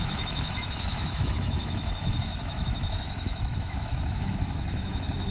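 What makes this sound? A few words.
tractor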